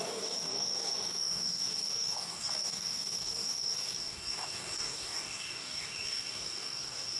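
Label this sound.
insect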